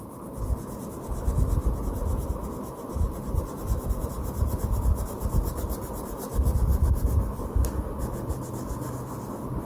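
Pink crayon colouring on notebook paper: a continuous run of scratchy back-and-forth rubbing strokes, heavier for a moment about six and a half seconds in.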